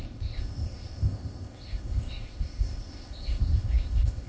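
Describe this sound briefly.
Outdoor ambience.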